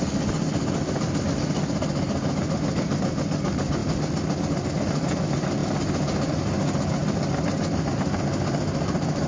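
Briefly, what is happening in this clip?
Railcart (rail speeder) rolling along an old track, its small engine running steadily under the rattle of its wheels on the rails.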